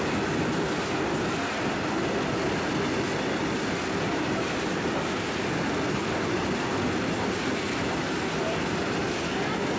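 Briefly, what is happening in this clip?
Freight train's hopper wagons rolling past at speed close by, a steady, unbroken rumble and rattle of wheels on rail.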